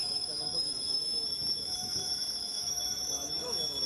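Passenger train wheels squealing on the rails with several steady, high-pitched tones, over the lower rumble and clatter of the running coaches.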